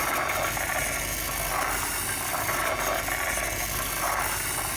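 Small battery-driven motor turning a pair of 3D-printed plastic variable-radius gears, with a steady whir and the rattle of the meshing teeth. The sound swells and fades about once every second and a half as the odd-shaped gears turn.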